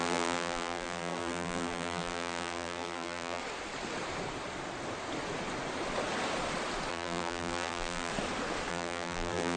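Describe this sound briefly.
Small waves breaking and washing up a sandy beach.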